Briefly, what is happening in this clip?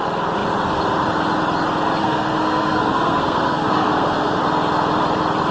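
Engine of a mobile dimension sawmill running at a steady speed.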